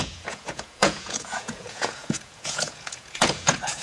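Plastic retaining clips of a Subaru Outback door trim panel popping loose as the panel is pried off the door: three sharp snaps, the loudest about a second in, with smaller clicks and rustling of the panel between them.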